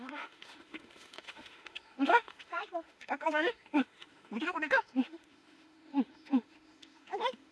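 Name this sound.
human voice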